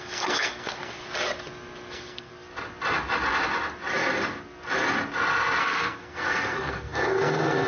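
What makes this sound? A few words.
hand saw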